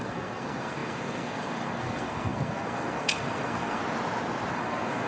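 Steady outdoor rush of wind and distant traffic, with one sharp click about three seconds in.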